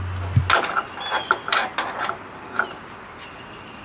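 A string of irregular sharp metallic clicks and taps over about two seconds from the hardware of a truck rack's side post being fitted and bolted into the bed rail.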